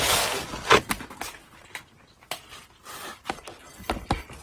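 A cat eating from a bowl in a wire cage: faint scattered clicks and ticks of chewing and bowl contact, after a brief rustle at the start and a sharp knock about a second in.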